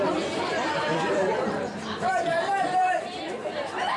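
Overlapping voices of several people talking at once: chatter with no single clear speaker.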